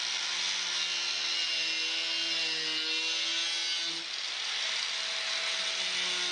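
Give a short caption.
Angle grinder cutting through the edge of a car's front bumper, running continuously with a dense grinding hiss over a steady motor tone.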